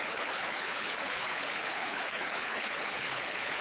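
Audience applauding steadily, in response to a comedian's punchline.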